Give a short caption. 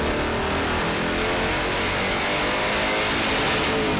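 Modified Ural Wolf's boxer twin engine pulling flat out on a chassis dynamometer.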